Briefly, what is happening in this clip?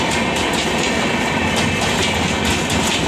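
Express train's passenger coaches running past at speed.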